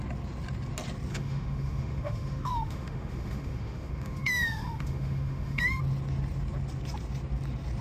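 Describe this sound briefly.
Young kitten mewing again and again, in short high-pitched cries that fall in pitch, while its eyes are being wiped with a tissue.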